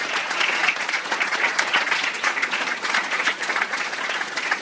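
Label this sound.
applause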